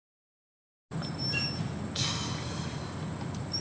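Silence for about a second, then a steady low rumble of outdoor ambience with a few faint, short high chirps and a brief hiss about two seconds in.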